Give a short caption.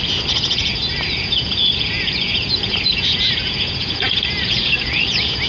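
Many birds chirping and calling at once, overlapping constantly, over a steady high-pitched hum.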